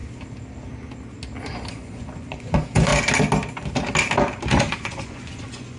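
Metal drop pull on a wooden cabinet door rattling and clinking as the door is worked open, a quick run of sharp clicks and clatters starting about three seconds in and lasting about two seconds. A faint low hum runs underneath.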